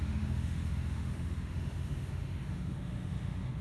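A steady low motor rumble.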